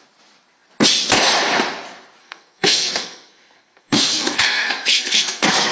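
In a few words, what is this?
punching bag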